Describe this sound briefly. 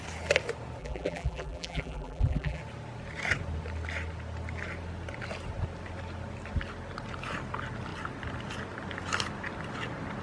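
Bull terrier biting and chewing pieces of apple.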